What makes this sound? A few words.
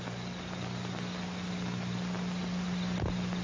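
knocks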